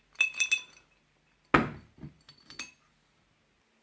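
Frozen bullaces dropping into a glass bottle and clinking against the glass: a quick run of ringing clinks about half a second in, one louder knock just before the middle, then a couple of lighter ones.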